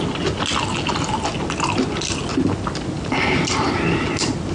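Close-miked chewing of a corned beef sandwich: soft, irregular wet smacks and mouth clicks as the bread and meat are eaten.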